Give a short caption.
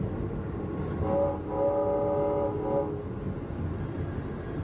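Steady rumble of a passenger rail coach rolling along the track, heard from inside the car.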